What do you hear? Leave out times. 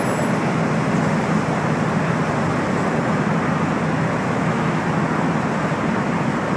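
Steady traffic noise: a constant, unbroken rumble with no single event standing out.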